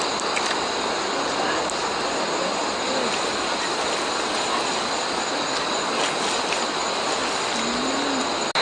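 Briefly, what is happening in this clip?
Night-time outdoor ambience: a steady high-pitched drone of night insects over a broad, even hiss.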